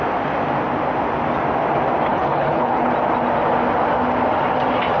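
Steady outdoor background rumble with a faint low hum.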